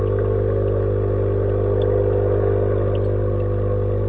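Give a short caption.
Steady mechanical hum made of several steady tones, heard through the water of a fish tank.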